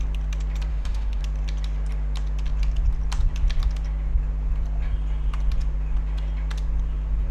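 Typing on a computer keyboard: irregular key clicks, with a lull of about two seconds near the start, over a steady low electrical hum.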